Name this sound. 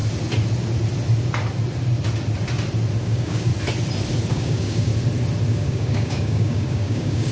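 kitchen burner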